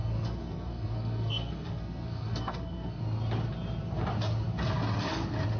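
JCB 3DX backhoe loader's diesel engine running steadily, with a louder stretch of noise about four seconds in as the backhoe works in the trench.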